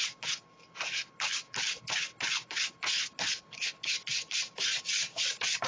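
Quick scrubbing strokes of a hand-held paint applicator rubbed back and forth across a sheet of paper, spreading paint, about three or four strokes a second.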